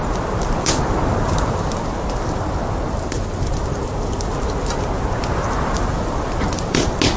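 Wood fire crackling, with sharp pops about half a second in, near the middle, and the two loudest close together near the end, over a steady rush of snowstorm wind.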